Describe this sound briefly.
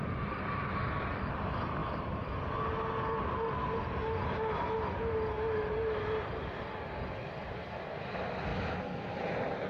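Airbus A320's jet engines heard from inside the cabin during the landing rollout.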